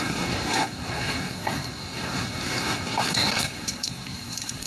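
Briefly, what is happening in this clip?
Metal cookware and utensils clinking and knocking during camp cooking: a string of sharp clicks.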